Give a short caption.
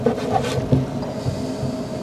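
A large cleaver-style knife slicing through a crusty seared bison steak and meeting a wooden cutting board: soft irregular scrapes and light knocks, a couple of them sharper.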